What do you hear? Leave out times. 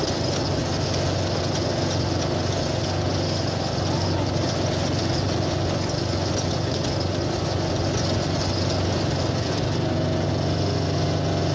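Small lawn-mower engine running steadily under load.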